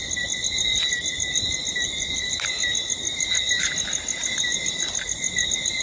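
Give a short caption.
Steady night chorus of calling frogs or insects: a continuous high, fast-pulsing trill with overtones, with a few sharp clicks scattered through it.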